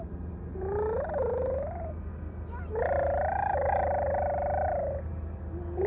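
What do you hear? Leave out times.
A toddler vocalizing in a series of long, wavering high-pitched calls that slide up and down, with pauses between them, over a steady low hum.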